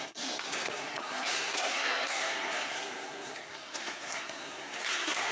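Skateboard wheels rolling on a concrete floor with a steady rumble, broken by several sharp clacks of the board.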